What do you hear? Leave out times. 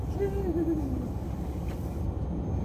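Steady low rumble of a car driving, heard from inside the cabin, with brief snatches of voices over it.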